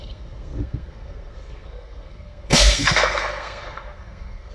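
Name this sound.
rifle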